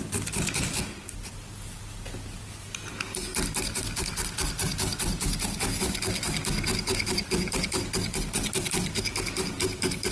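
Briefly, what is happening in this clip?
A multi-needle felting pen stabbing again and again into a ball of wool roving on a foam felting mat, in a quick, even rhythm of soft crunchy pokes.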